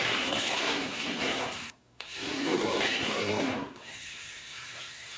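Small electric motor of a toy building-block road roller whirring, with its plastic gears and rollers rattling as it drives. The sound cuts out briefly about two seconds in, then runs again, quieter near the end.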